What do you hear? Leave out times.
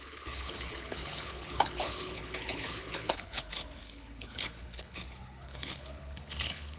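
Water running from a wall tap into a plastic watering can, a faint steady hiss.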